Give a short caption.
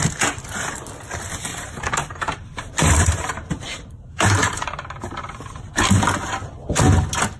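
A series of separate knocks and cracks as a failed cast refractory foundry liner is broken up and chunks drop onto a concrete floor.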